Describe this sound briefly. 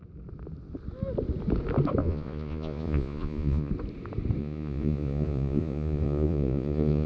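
Wind buffeting the microphone over ocean surf, with seawater washing and trickling among the rocks.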